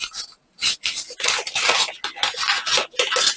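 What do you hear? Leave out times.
Paper rustling and crinkling as hands fold, shape and crease a large sheet of origami paper. The sound comes in long stretches of crackling, with a few brief pauses.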